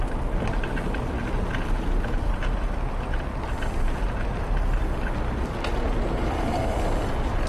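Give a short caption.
Riding a single-speed bicycle: steady wind on the lavalier microphone and tyre rumble.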